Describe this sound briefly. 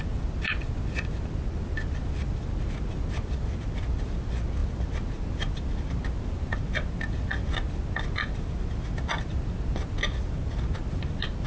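Plastic spatula tapping and scraping into a pressed gold eyeshadow in its small plastic case, breaking it up into powder.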